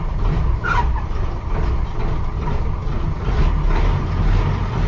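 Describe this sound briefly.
A 1959 Bedford SB1 bus's diesel engine running under way, heard from inside the saloon, with rattles and clicks from the bodywork.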